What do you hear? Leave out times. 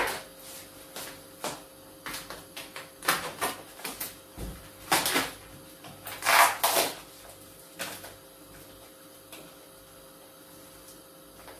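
Irregular knocks, clinks and clatter of cookware and utensils being handled on a kitchen counter and stovetop.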